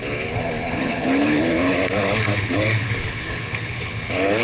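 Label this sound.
dirt bike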